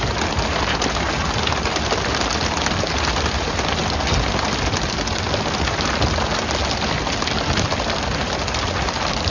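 Steady hiss of the boat's water sprayers raining onto the sea surface, the spray pole-and-line boats use to excite the skipjack tuna, over a low drone from the boat. Scattered small knocks of tuna and poles hitting the deck come through it.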